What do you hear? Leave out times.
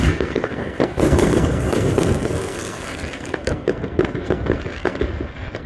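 Many fireworks going off at once: a dense run of bangs and crackling with deeper booms.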